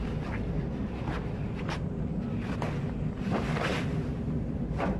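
Steady low rumble of a moving high-speed train carriage, with faint rustling and soft movement sounds and a louder rustle about three and a half seconds in.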